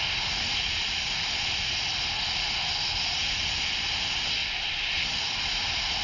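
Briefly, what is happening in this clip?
Steady wind rush on the microphone of a Ducati GT1000 motorcycle under way, with a low engine drone underneath. The rush dips briefly now and then.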